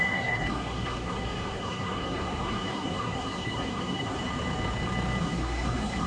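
Dutch AHOB level-crossing warning bells ringing with a fast pulse. They drop to a softer, steady ring about half a second in, once the barriers are down.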